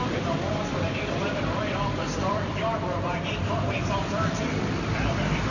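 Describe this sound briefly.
A pack of racing karts circulating together at pace speed, their small engines blending into one steady drone.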